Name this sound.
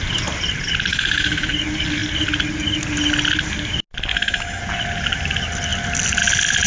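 frog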